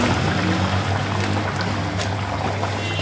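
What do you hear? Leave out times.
Chicken and pea curry broth boiling in a steel pot.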